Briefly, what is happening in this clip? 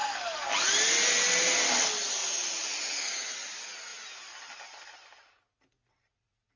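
Electric hand drill with a 13 mm bit spinning against the work to spot a centre mark, not drilling through. It runs in two bursts, its pitch falling as it slows after each.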